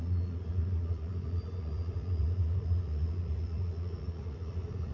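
Cessna CJ3's left Williams FJ44-3A turbofan spooling up during engine start, just after light-off: a steady low rumble with a faint high whine slowly rising in pitch.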